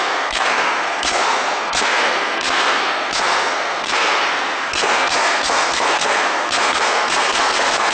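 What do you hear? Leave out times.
Paintball gun firing single shots over and over, each a sharp crack with a short echo.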